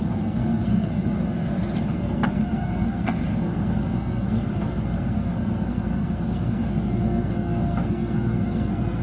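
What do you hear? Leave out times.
JCB backhoe loader's diesel engine running steadily under hydraulic load as the backhoe arm digs and swings, with a few sharp knocks from the working machinery over it.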